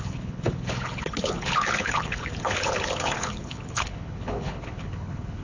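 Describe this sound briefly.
Hands washing raw chicken pieces in water in a stainless steel bowl: wet splashing and sloshing in irregular bursts, with a few sharp knocks against the metal.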